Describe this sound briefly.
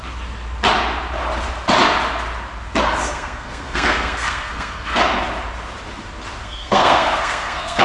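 A padel rally: the ball is struck with solid padel rackets and bounces on the court.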